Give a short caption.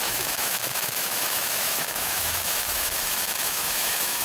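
Three table spark fountains burning together with a steady fizzing hiss, with occasional faint crackles from the spitting sparks.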